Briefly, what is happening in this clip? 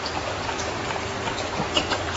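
A wolfdog's tongue lapping and slurping liqueur from a small glass: faint wet clicks and ticks scattered irregularly, over a thin steady hum.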